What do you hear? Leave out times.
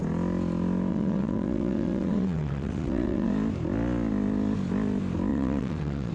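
Dirt bike engine heard from the rider's helmet while riding, revving up and down again and again as the throttle is opened and closed over rough ground.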